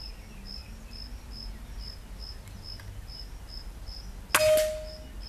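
A single air rifle shot about four and a half seconds in: a sharp crack followed by a short metallic ring. Under it an insect chirps steadily, about two or three chirps a second.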